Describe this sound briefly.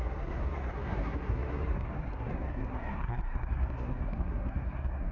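Dense road traffic on a suspension bridge deck heard from the adjoining walkway: a steady, loud rumble of passing vehicles.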